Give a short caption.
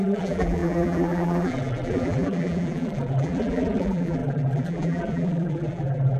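Subaru Legacy RS Group A's 2.0-litre turbocharged flat-four boxer engine under hard driving, heard from inside the cockpit: the revs climb and drop back again and again with gear changes and lifts off the throttle.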